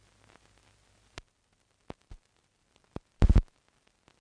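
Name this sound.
film soundtrack noise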